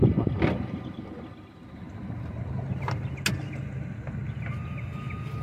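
A boat motor running steadily as a low hum, with a thin steady whine joining about five seconds in. A louder rumble fills the first second, and there are a couple of sharp clicks around the middle.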